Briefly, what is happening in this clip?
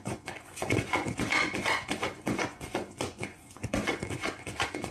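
A deck of tarot cards being shuffled by hand: irregular runs of quick papery clicks, pausing and restarting.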